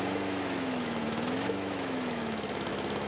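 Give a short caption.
Honda 160cc overhead-cam single-cylinder lawn mower engine starting up on its first run after a carburettor strip-down and service.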